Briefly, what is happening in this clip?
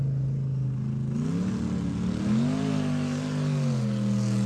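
Mud truck engine running hard at high revs.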